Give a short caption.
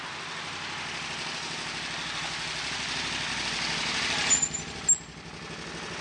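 Street traffic: a motor vehicle's engine running close by over steady road noise.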